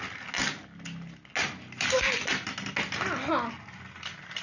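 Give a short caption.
Beyblade spinning tops clacking and rattling against each other and against a plastic tray: an irregular run of sharp plastic-and-metal clicks and knocks.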